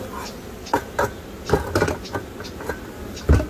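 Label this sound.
honeybees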